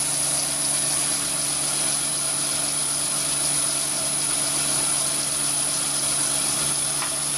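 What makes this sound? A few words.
lathe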